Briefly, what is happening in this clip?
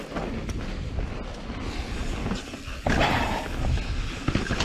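Canyon Strive enduro mountain bike descending a dirt trail: tyres rolling and rumbling over dirt with wind noise on the camera's microphone.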